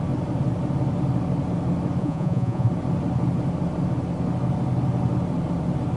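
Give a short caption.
Car driving along a highway: a steady, even drone of engine and tyre noise on the road surface.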